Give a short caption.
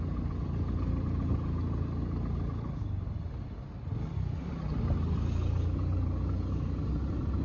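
A road vehicle's engine running steadily while driving, with a horn sounding now and then.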